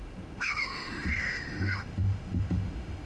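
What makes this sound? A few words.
animal call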